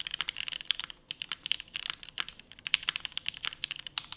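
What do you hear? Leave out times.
Steady, fast typing on a DN Works Ryujin custom mechanical keyboard with an aluminum plate, vintage Cherry MX Black linear switches lubed with 205g0, and GMK keycaps: a dense run of keystroke clacks with a few brief pauses.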